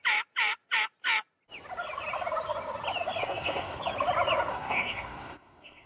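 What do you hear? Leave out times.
Wild turkeys calling. First comes a fast run of about a dozen separate yelping notes.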